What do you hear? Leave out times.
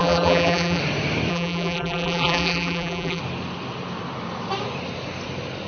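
Mixed road traffic passing close by: buses, trucks, cars and motorcycles with steady engine and tyre noise, and a vehicle horn sounding.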